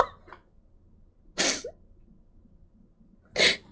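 A woman's laughter trails off, then two short, sharp breaths come about two seconds apart as she catches her breath after laughing hard.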